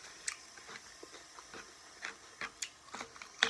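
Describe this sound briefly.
Close-up mouth sounds of a person eating rice, sausage and cucumber.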